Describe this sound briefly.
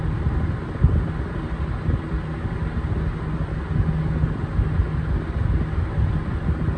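20-inch House To Home box fan running steadily: a continuous rush of air, like white noise, over a steady low hum, with an uneven low rumble underneath.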